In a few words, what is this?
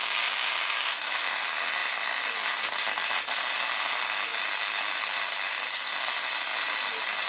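arc welder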